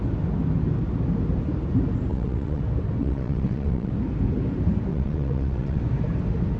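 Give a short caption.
Steady rumble of city street traffic with wind on the microphone.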